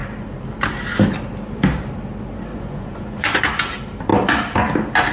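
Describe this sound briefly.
Plastic slime tubs and a thin aluminium tray being handled and set down on a wooden table.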